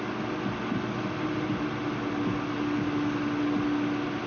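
Steady whir of a small electric blower, with a low steady hum that grows stronger in the second half.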